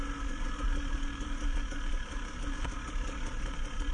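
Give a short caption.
Dirt bike engine running steadily at trail pace, with heavy wind rumble on the microphone.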